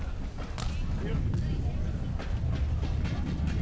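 Strong wind buffeting the microphone, a steady low rumble, with a couple of sharp slaps of hands on the volleyball during the serve and rally, about a second and one and a half seconds in.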